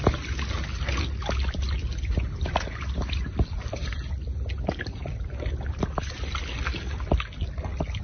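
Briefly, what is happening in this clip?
Shallow water trickling through a muddy ditch.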